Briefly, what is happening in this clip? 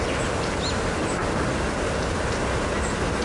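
Many wild birds chirping and calling in short, high notes over a steady low background rumble.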